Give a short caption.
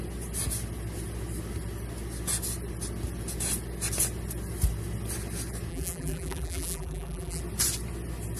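Pen scratching on paper in short, irregular strokes as a question is written, over a steady low hum.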